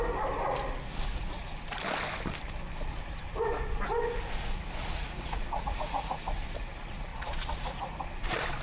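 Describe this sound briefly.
Chickens clucking among knocks and clatter.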